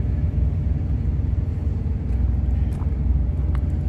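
Steady low rumble of an idling diesel truck engine, with a few faint footstep clicks on gravel.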